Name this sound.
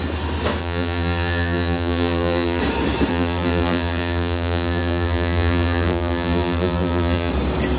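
train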